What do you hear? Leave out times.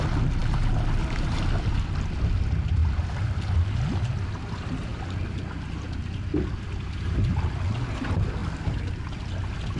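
Suzuki outboard motor running at low speed, with water washing at the stern and wind buffeting the microphone.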